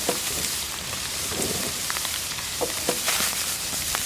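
Tuna with onion and chili sizzling in an oiled frying pan, a steady hiss broken by a few light clicks.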